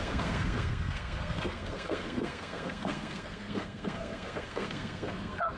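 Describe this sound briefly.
A pony's legs wading and sloshing through shallow lake water, with wind rushing on the microphone.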